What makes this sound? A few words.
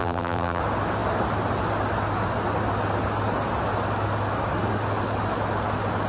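rain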